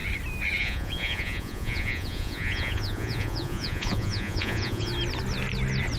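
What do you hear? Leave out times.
Many gulls and other shorebirds calling.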